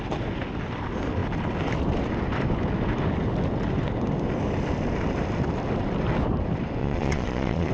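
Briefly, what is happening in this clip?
Wind buffeting the microphone over the rumble of a Kona Process 134 mountain bike's tyres rolling down a sandy, rocky dirt trail, with frequent clicks and rattles from the bike over the rocks.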